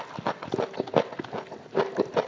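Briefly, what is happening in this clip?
Close-miked chewing and biting of fried chicken eaten by hand.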